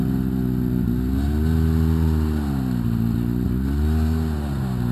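Side-by-side UTV engine revved hard in about three surges, rising and dropping back, as the machine strains under load, stuck in a deep mud rut.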